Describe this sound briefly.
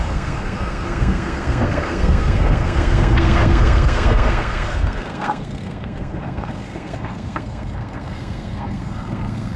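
Mountain bike rolling fast down a steep dirt trail: tyre rumble and the rattle of bike and gear over rough ground, with a steady tone coming and going.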